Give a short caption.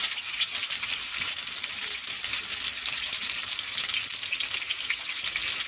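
Food frying in hot oil: burger patties sizzle softly in a stainless pan.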